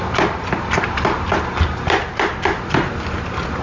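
Red plastic spoon knocking and scraping against a large clear mixing bowl while stirring cooked elbow macaroni with cubed cheddar and cream cheese: a run of irregular clicks, about three a second, that stops about three seconds in.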